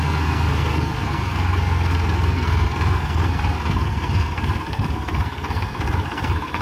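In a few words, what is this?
tractor engine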